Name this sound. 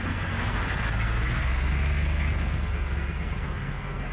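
diesel truck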